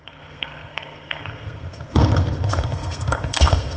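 Table tennis ball struck by bats and bouncing on the table in a doubles rally: a few faint ticks, then one loud sharp knock a little past halfway, and a quick run of clicks near the end.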